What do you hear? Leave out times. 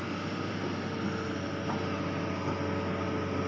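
Hitachi Zaxis 210F amphibious excavator's diesel engine running steadily under load while the machine moves through a river, heard from the operator's cab. A whine rides over the engine and drops out briefly a few times.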